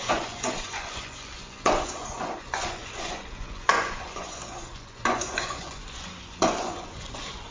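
A metal spatula stirring sliced okra in a stainless steel pot: about six scrapes against the pot a second or so apart, over a light sizzle of the frying okra.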